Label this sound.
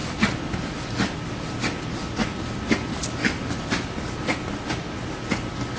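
dough kneading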